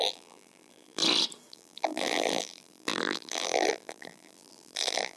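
A baby blowing raspberries with his lips, about six short bursts roughly a second apart.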